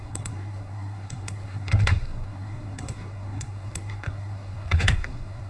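Computer keyboard and mouse being used: scattered sharp clicks, with two heavier key presses about two seconds and five seconds in, over a steady low hum.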